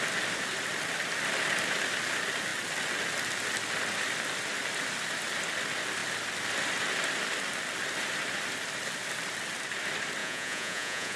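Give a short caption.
Heavy rain pouring onto a street, pavement and nearby surfaces.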